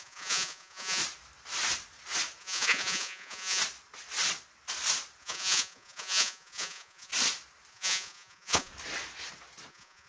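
A short grass broom sweeping across a wooden plank floor in brisk, even strokes, about one and a half a second. One heavier stroke lands with a low thud about eight and a half seconds in, and the sweeping stops soon after.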